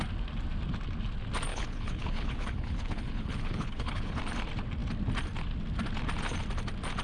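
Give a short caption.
Wind buffeting the microphone over the rolling noise of an e-mountain bike's tyres on a dirt trail, with frequent short rattles and knocks from the bike jolting over bumps.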